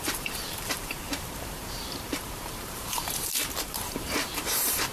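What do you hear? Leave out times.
Close-up crunching and chewing of fresh salad (lettuce and cucumber).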